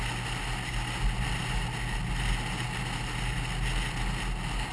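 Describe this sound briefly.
Car driving along at a steady speed: a low engine drone with tyre rumble and wind noise.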